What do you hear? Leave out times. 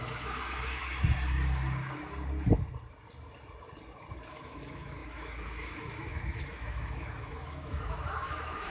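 Chili sauce with octopus and squid simmering in a covered pan, faint bubbling under the lid, with patches of low rumble.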